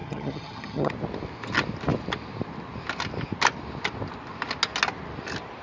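Keys jangling with a run of irregular sharp clicks at the door lock of a Volkswagen Type 2 bus, about a dozen, the sharpest near the middle.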